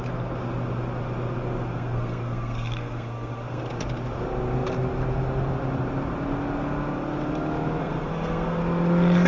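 The Citroën DS3's 1.6-litre petrol engine, heard from inside the cabin, holds a steady note through the slow corner. From about halfway it accelerates, its pitch climbing and its sound growing louder near the end, over steady road noise.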